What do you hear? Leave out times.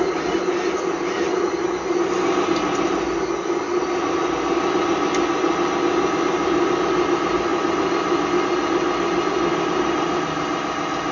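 Radio-controlled model semi-truck and bulldozer running: a steady mechanical drone from their motors and gearing as the truck pulls on a chain hitched to the dozer.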